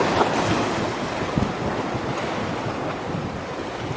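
Sea waves washing against the shore, heard as a steady rush of noise with wind buffeting the microphone. The noise eases slightly after the first second.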